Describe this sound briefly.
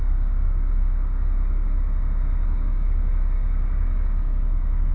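DAF CF75.310's 310 hp turbocharged six-cylinder diesel idling steadily, heard from inside the cab.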